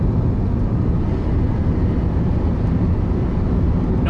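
In-cabin driving noise of a 1995 Audi A6 estate with a 2.8-litre V6, cruising on an open road: a steady, even low rumble of engine and road noise.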